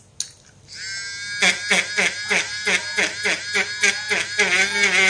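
Small battery-powered electric eraser whirring. It starts about half a second in, then its pitch dips about four times a second as the spinning eraser tip is worked against the paper, and it runs steadier, with a wavering pitch, near the end.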